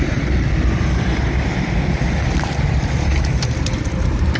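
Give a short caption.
A steady low rumble, like passing road traffic, with many sharp taps and knocks scattered through it.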